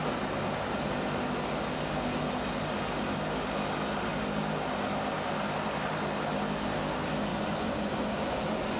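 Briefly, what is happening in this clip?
Twin turboprop engines of a DHC-6 Twin Otter floatplane running steadily, heard from inside the cabin as a loud, even drone with a steady high whine over it.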